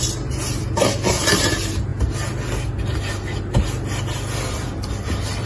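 Wooden spoon scraping and stirring butter and brown sugar in a stainless-steel saucepan: a faint, scratchy rasping with a couple of light knocks.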